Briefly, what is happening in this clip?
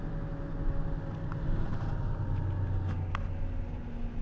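Mercedes-Benz Citaro city bus running along.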